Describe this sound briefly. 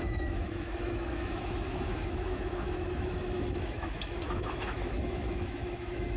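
Heavy diesel construction machinery running.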